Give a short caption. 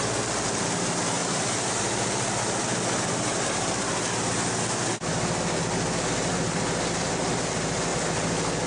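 Motor boat underway at speed: the engine's steady low drone under a constant rush of wind and water.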